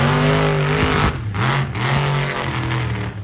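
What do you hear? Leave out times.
Monster truck engine revving hard in repeated surges.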